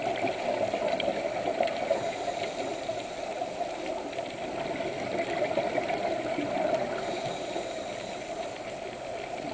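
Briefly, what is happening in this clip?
Scuba diver breathing through a regulator, heard underwater.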